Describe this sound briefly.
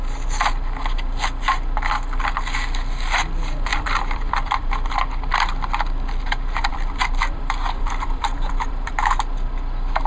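Toy packaging being opened and handled.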